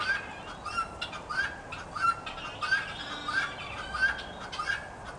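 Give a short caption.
Farm poultry calling.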